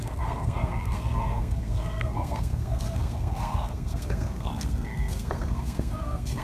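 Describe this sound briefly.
Wind buffeting the microphone as a steady low rumble, with faint wavering calls coming and going above it.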